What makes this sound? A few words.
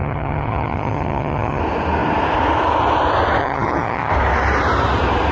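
airplane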